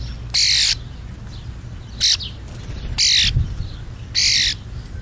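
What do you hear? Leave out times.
Starlings, sparrows and crows feeding on the ground, giving short, harsh, high-pitched calls, about twenty of them scattered irregularly, over a low steady hum.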